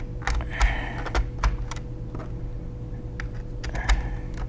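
Irregular light clicks and rustles of jumper wires being handled and plugged into a plastic circuit-trainer board, with brief bursts of rustling about a second in and again near the end.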